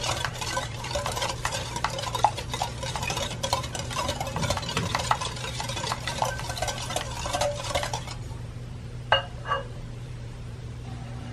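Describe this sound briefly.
A stainless wire whisk stirring granulated sugar into beaten eggs in a glass bowl, its wires clicking and scraping rapidly against the glass.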